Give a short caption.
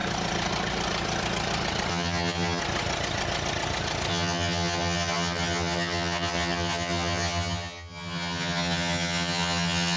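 Tractor engine running steadily.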